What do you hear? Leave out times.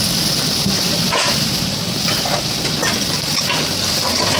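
Thin curry gravy sizzling in an iron karahi over a wood fire.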